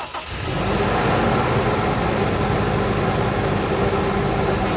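Tap water running into a camper van's sink, with a steady low motor hum, starting about half a second in.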